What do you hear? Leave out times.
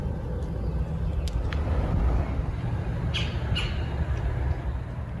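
Birds calling.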